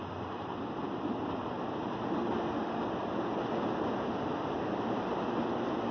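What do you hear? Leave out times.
CPTM Série 8500 electric commuter train running past along the station platform.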